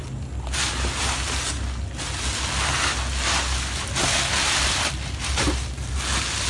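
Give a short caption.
Bubble wrap crinkling and rustling in irregular bursts as gloved hands unwrap it.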